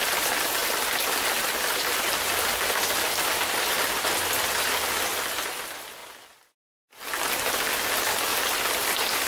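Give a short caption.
Steady rain with scattered drop ticks.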